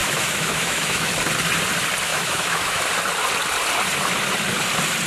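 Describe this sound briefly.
A strong stream of water pouring and splashing onto a large fish and a metal tray as the fish is rinsed by hand.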